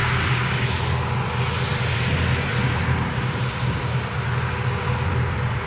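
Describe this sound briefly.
Palesse GS12 combine harvester running steadily as it harvests, a low diesel drone with steady machinery tones and a continuous high-pitched whine above it.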